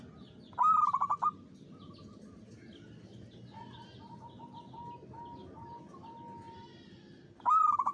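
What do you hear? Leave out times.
Zebra dove (local Javanese perkutut) cooing.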